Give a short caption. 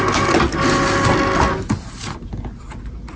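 Cricut cutting machine loading the cutting mat: its motor whirs as the rollers draw the mat in and the carriage positions itself.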